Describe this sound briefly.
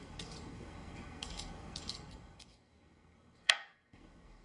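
Kitchen knife chopping on a wooden cutting board.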